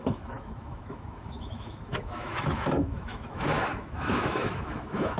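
Scattered knocks and clunks with short bursts of rustling as parts and tools are handled. The sharpest knock comes about two and a half seconds in.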